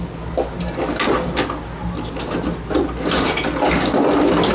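Kitchen utensils clinking and knocking as someone rummages through them by feel: a few separate clinks, then a denser run of clattering over the last two seconds.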